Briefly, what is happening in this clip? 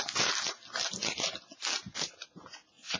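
Hockey trading cards being handled and flipped through by hand.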